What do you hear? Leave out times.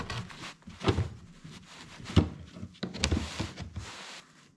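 Wooden blocks and wood strips being handled and pressed into place on a strip-built canoe hull.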